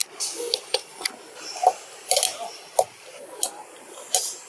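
About ten short, sharp clicks at irregular intervals over a faint hiss.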